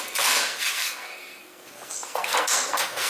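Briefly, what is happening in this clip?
Asparagus spears being handled and spread by hand across a metal sheet pan.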